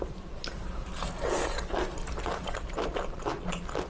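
Close-up chewing of crunchy food, a pork-belly gimbap with cucumber, pickled radish and whole hot pepper, and cabbage kimchi: irregular sharp crunches, several a second.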